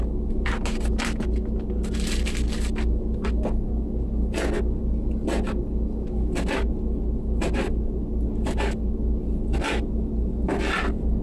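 Knife slicing a hot dog on a plastic cutting board, each cut ending in a sharp tap on the board about once a second. Before the cutting starts, the board is set down with a few knocks and a short scrape. A steady low hum runs underneath.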